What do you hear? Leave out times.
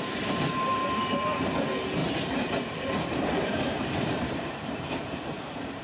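Manx Electric Railway tramcar and trailer running close past, wheels rumbling and clattering on the rails.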